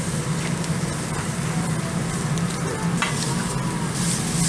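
Prawns and pineapple sizzling on a hot charcoal grill grate, a steady crackling hiss over a low hum, with a couple of light clicks from metal tongs turning the food.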